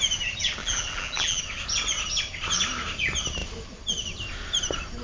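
Small birds chirping: a steady run of short, high, slurred chirps, about three a second, over a low outdoor rumble.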